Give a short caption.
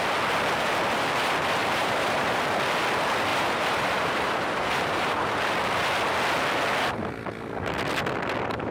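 Heavy wind rushing over the microphone of a phone held by a passenger on a moving motorcycle, a loud, steady rush.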